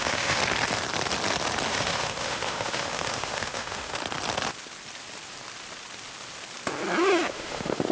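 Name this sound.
rain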